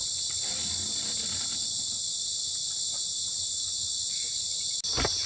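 Steady high-pitched insect chorus, with a few sharp knocks near the end.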